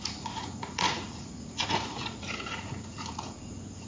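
Two-piece fishing rod handled on a stainless-steel kitchen scale: a sharp knock about a second in, then lighter taps and short rubbing as the rod is shifted on the platform.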